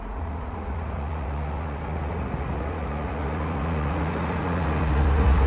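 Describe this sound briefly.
A motor vehicle approaching and driving past.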